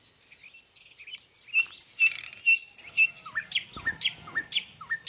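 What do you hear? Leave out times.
Rose-ringed parakeet calling.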